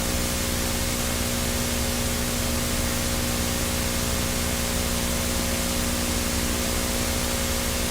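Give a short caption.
Steady electrical mains hum with a stack of overtones under a constant hiss, the background noise of a digitized VHS tape where the tape carries no programme sound.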